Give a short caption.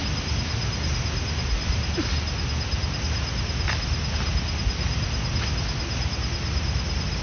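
Outdoor pond ambience: wind rumbling low on the microphone, with a steady high-pitched tone running throughout and a few faint scattered ticks.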